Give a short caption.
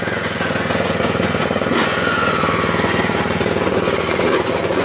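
Dirt bike engines on a motocross track, revving up and falling back over and over as the riders go round.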